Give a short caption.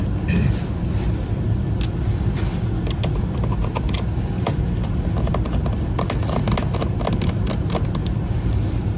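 Scattered small clicks and taps from hands and a small tool handling the opened ThinkPad X1 Carbon laptop's chassis and internal parts, over a steady low hum.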